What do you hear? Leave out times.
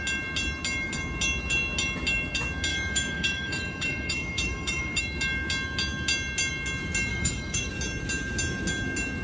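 First-generation WCH mechanical crossing bell ringing with steady, rapid, evenly spaced strokes, over the low rumble of freight tank cars and hoppers rolling through the grade crossing.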